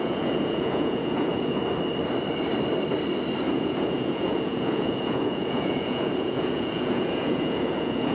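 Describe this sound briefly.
R160A-2 subway train pulling out of the station and running off into the tunnel, its wheels and motors a steady rumble.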